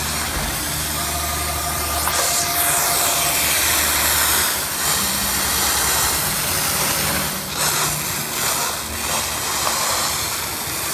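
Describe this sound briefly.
Hand-pumped IK Foam 9 foam sprayer hissing steadily as it lays pre-wash foam onto a car's body, with a low steady hum underneath.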